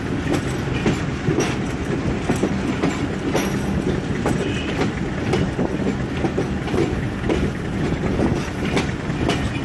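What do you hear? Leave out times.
Passenger train's wheels rolling over the track, heard from on board: a steady rumble with frequent, irregular clicks and clacks from the rail joints.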